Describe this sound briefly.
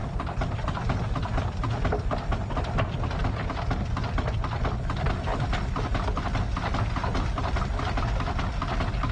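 A 3/4-scale Case 65 hp steam traction engine running as it is driven, heard from the operator's platform as a loud, steady mechanical din.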